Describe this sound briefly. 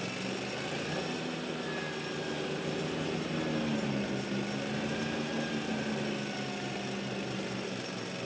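Exmark zero-turn mower's engine running hard, driving a Toro 52-inch snowblower attachment that is throwing snow.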